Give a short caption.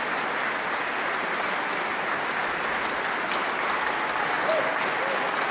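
Concert audience applauding, a dense, steady clapping.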